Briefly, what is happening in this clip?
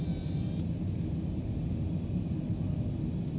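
Steady cabin noise of a jet airliner in its climb after takeoff: the engine and airflow rumble heard from inside the cabin.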